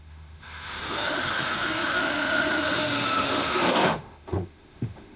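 Cordless drill driving a drywall screw into a wooden brace: the motor winds up about half a second in, runs steadily under load for about three seconds, then stops abruptly. A few light clicks follow.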